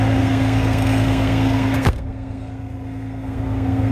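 Semi truck's diesel engine running steadily with an even low drone and a hiss above it, heard from inside the cab. About halfway through there is one sharp click, after which the hiss briefly drops away and then returns.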